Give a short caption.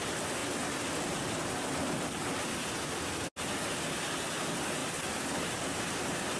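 Heavy rain pouring steadily on grass and trees, an even, dense hiss.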